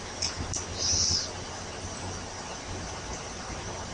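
Two small clicks under a second in, the second one sharp, followed by a brief soft hiss; otherwise faint, steady room noise.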